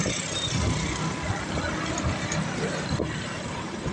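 Wind buffeting the microphone in irregular low gusts while riding a bicycle along a road, over a steady rush of road and traffic noise.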